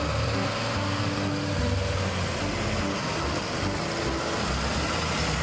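Yellow school bus engine running steadily as the bus drives toward and past.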